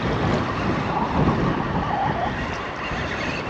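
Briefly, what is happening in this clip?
Wind buffeting the microphone in uneven gusts, with small waves lapping at the lake's edge.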